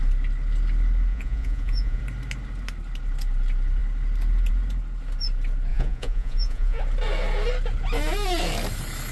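Truck engine idling, heard from inside the cab, with scattered light clicks. About seven and a half seconds in there is a short burst of rustling and a wavering pitched sound as the cab door is opened.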